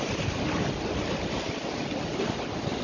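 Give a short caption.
Sea waves washing in and breaking around shoreline boulders, swelling and easing in repeated surges, with wind on the microphone.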